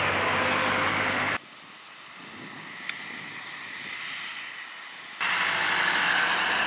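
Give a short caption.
Road traffic: tyre and engine noise from cars and heavy lorries on a highway, with a low steady lorry-engine hum in the later part. The sound changes abruptly several times between segments.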